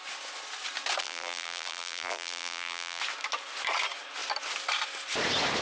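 Handling noise of kitchen things being fetched and moved: scattered clicks, light knocks and crackling rustles, with no motor running.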